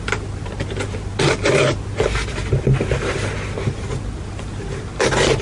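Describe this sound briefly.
Box cutter slicing through packing tape and cardboard on a parcel box, with scattered scrapes, clicks and short tearing sounds as the box is cut open and its flaps and packaging handled.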